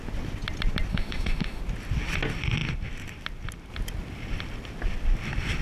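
Close handling noise of a fishing rod, reel and sabiki rig: a quick run of about ten small clicks about half a second in, then a louder rustle with a bump a little under two and a half seconds in, followed by scattered clicks.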